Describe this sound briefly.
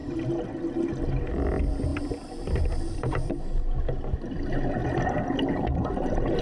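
Scuba diver breathing through a regulator underwater.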